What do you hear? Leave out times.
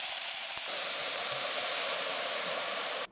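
Quick clicking of a pepper grinder over raw pork mince.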